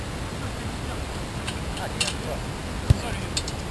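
Steady low wind rumble on the microphone with faint, distant shouts from players on a soccer field, and a single sharp thump about three seconds in.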